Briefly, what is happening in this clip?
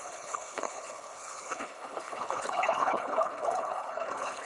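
Scuba regulator breathing underwater, heard from the diver's own mask.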